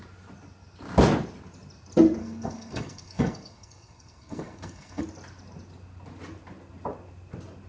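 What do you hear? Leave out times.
Scattered knocks and thumps of a plastic Pelican Bass Raider 10E boat hull being shifted and strapped down in a pickup truck bed.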